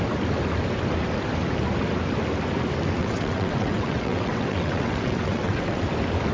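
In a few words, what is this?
river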